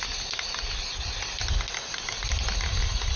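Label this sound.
spray can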